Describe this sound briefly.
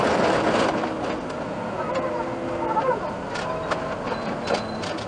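Iveco Urbanway city bus on the move: a steady running noise of engine and tyres.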